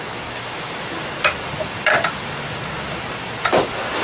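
Three light clicks as a tennis racket is set down across a balancing jig, its frame knocking against the jig's brackets and the scales under them; the clicks come about one and a half seconds in, at two seconds and near the end.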